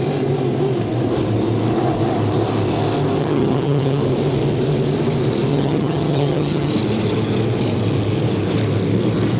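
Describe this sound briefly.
Several 350-class inboard racing hydroplanes running at speed, their V8 engines a loud, steady drone with several engine notes overlapping.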